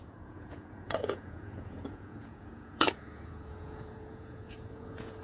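Three sharp knocks spread over about three seconds, the second a brief rattle, with a few fainter clicks between; a faint steady hum sets in after the last knock.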